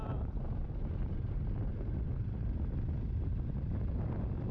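Heavy, steady wind noise buffeting the microphone on a moving motorcycle, with the motorcycle and road noise running underneath.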